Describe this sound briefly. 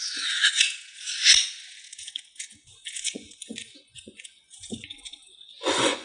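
Metal teaspoon scooping thick Greek yogurt and spreading it in a ceramic bowl: soft wet squishing and scraping.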